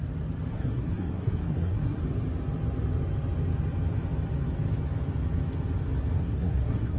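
Boeing 747-400 simulator cockpit sound of the engines at takeoff thrust and the runway rumble during the takeoff roll: a steady deep rumble that grows slightly louder as the aircraft accelerates.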